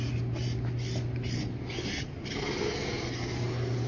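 Small hobby robot's gear motors and servos whirring as it drives and moves its legs. Under it runs a steady low hum.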